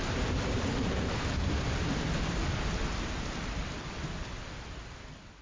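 Steady rain with a low rumble of thunder, swelling slightly about one and a half seconds in, then fading out gradually to silence.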